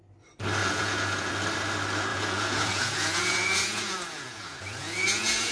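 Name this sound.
mixer grinder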